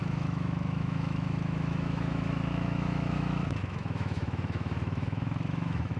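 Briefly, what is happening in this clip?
A small engine running steadily with a rapid, even putter.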